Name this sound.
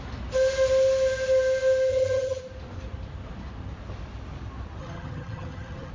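steam whistle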